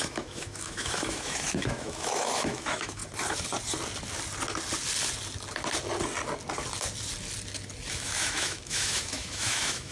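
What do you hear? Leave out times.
Duct tape being peeled and torn off a cardboard box and slit with a pocket knife, with the cardboard flaps and packing rustling and crinkling as the box is opened. Irregular short crackles and rips.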